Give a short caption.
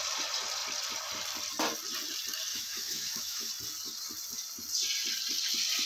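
Malpua batter ladled into hot oil in a frying pan, sizzling loudly.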